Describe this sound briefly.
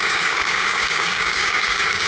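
Audience applause: many hands clapping, dense and steady, after a talk ends.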